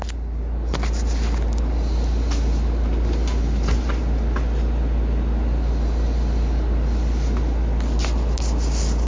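Bus engine running, heard from inside the cabin as a steady low rumble, rising a little during the first second and then holding, with a few faint clicks and rattles.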